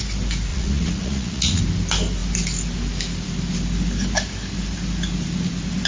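Clear slime being pulled and squeezed out of a small plastic bottle, making scattered sticky clicks and crackles as it comes out.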